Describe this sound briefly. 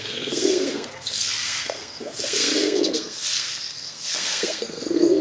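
Domestic pigeons cooing.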